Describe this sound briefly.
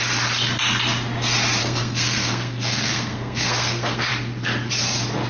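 Aerosol spray-paint can hissing as paint is sprayed onto a wall.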